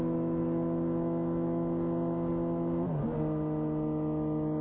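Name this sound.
motorcycle engine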